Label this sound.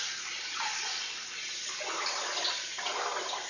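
water tap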